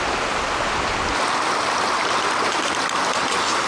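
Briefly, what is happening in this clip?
Stream water running steadily, growing louder in two steps.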